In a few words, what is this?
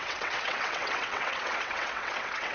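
applause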